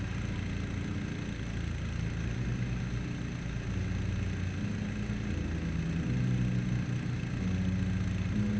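Small boat's motor running steadily as the canoe moves across calm water.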